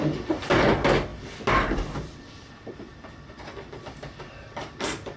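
Large cardboard toy box knocking down twice on a glass-topped table, about a half and one and a half seconds in, followed by faint clicks and rustling of scissors working at the packing tape.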